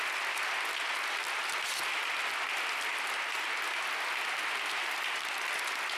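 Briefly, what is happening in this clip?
An audience applauding steadily, many hands clapping at once, for the award nominees standing to be recognized.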